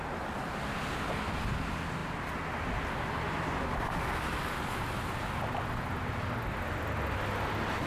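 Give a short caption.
Steady outdoor rush of road traffic and wind, with low wind rumble buffeting the microphone.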